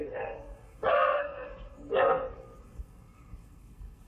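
A dog barking twice, about a second apart, behind a man's speech.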